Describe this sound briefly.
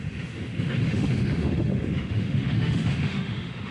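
Freight train of tank cars rolling past.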